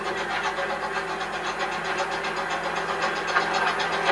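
Narrow-gauge steam locomotive chuffing as it approaches, a quick even beat of exhaust that grows louder.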